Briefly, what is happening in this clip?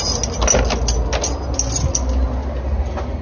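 Bunch of keys jangling and clicking against a wooden door's lock as it is unlocked and opened, many quick metallic jingles over a low rumble.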